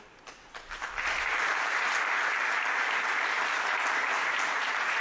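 Audience applauding. The clapping starts softly about a second in, swells quickly and then holds steady.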